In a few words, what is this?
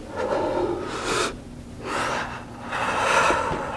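breathing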